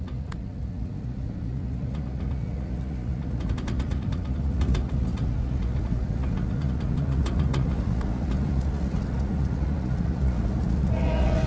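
Car tyres rolling on a gravel road, heard from inside the cabin as a steady low rumble with scattered clicks of stones. A sustained pitched tone with many overtones begins near the end.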